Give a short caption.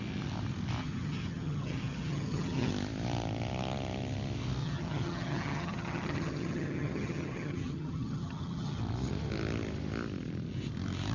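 Underbone motorcycle engines racing on a dirt track, their note rising and falling again and again as the riders accelerate and ease off.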